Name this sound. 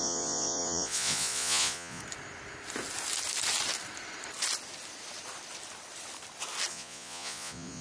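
parachute fabric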